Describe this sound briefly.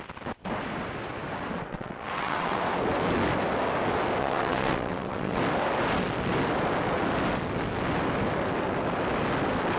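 Airflow rushing over the onboard camera's microphone on a Multiplex Solius RC plane in flight.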